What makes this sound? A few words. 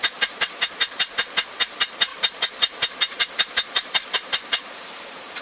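hammer on anvil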